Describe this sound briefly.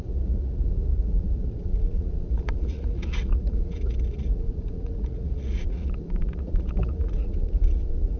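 Land Rover Discovery 3 driving on beach sand, heard from inside the cabin: a steady, loud, low rumble of engine and tyres, with a few brief sharp noises over it.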